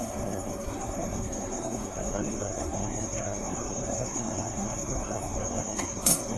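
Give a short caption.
A continuous high-pitched, slightly pulsing trill over a low background hum.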